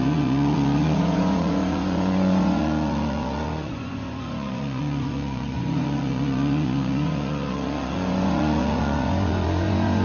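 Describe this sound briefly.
Moto Guzzi V7 850's air-cooled transverse V-twin running under load on a chassis dynamometer, its rear tyre spinning on the roller. The engine revs climb several times and drop back as it is run through the rev range for fuel-map tuning.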